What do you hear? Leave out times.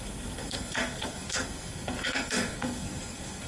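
Screwdriver loosening the screws on the motor cover of an EQ5 GoTo equatorial mount: a handful of light, irregularly spaced clicks and ticks as the driver seats and turns.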